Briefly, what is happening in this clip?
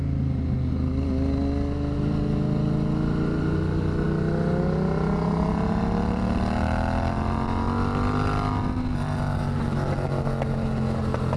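Yamaha FZ-07's parallel-twin engine under hard riding.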